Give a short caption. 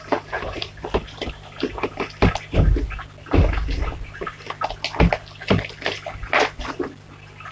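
Fluffy slime made with glue and shaving cream being squished and stretched by hand: irregular wet squelches and clicks, with a few sharper, louder pops.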